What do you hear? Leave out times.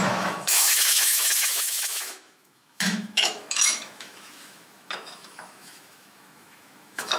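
Milling machine end-milling a slot in a Delrin plastic part with a steady hum.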